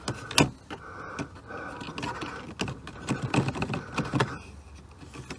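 Scattered clicks and light knocks of hand tools and plastic dashboard trim being handled and worked loose under a car's dashboard, the sharpest click about half a second in, over a faint steady background hum that stops near the end.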